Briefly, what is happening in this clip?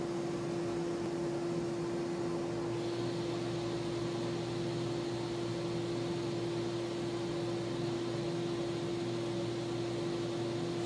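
A workshop machine motor running steadily: an even drone carrying one strong steady hum tone, with no cutting or impacts heard.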